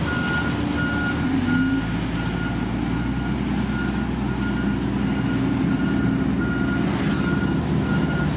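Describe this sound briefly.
Heavy diesel construction machinery running steadily.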